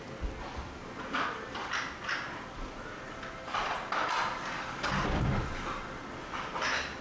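Scattered knocks and bumps of handling and movement, several short ones spread out, the loudest a dull thump about five seconds in.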